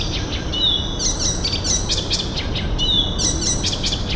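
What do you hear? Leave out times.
Small songbirds singing.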